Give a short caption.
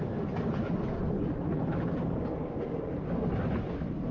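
Miniature railway carriages running along 7¼-inch-gauge track: a steady rumble of the wheels on the rails, with irregular sharp clicks.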